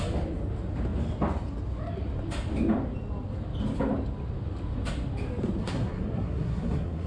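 Restaurant room noise: a steady low rumble with scattered clinks and knocks and faint background voices. It cuts off suddenly near the end.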